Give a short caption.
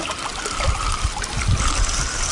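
Water trickling and splashing at the bank, with a low rumble of wind on the microphone and a faint steady whine. A few short splashes stand out.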